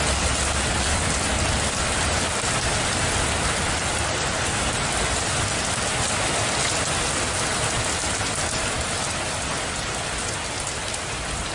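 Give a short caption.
Steady rain falling, with many individual drops ticking through the constant hiss.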